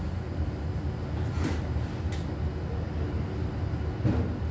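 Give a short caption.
Steady low machinery hum, with scattered knocks and clanks as metal equipment is handled, about five of them spread through the stretch.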